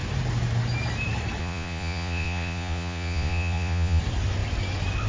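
A bird calling in short high chirps, about one a second, over a steady low machine hum.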